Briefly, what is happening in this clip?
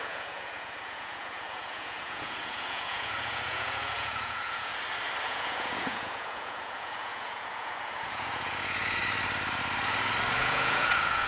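Triumph Bonneville T120 motorcycle's 1200 cc parallel-twin engine, heard from a helmet camera.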